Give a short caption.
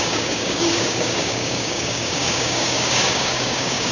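Freight train of autorack cars rolling past: steel wheels running on the rails with a steady rolling noise.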